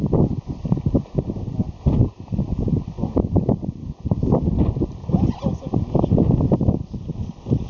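Wind buffeting the camera's microphone, a loud, low, uneven noise that surges and drops in quick gusts.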